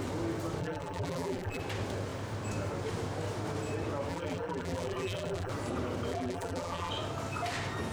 Recorded on Zoom H4n + Rode NTG 1, 26.10.
Jihovýchod, Česko